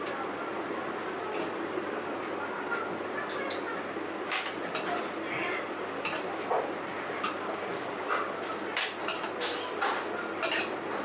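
Metal ladle clinking and scraping against a stainless steel pot and glass bowls as thick mung bean soup is ladled out: a string of irregular sharp clinks over a low steady hiss.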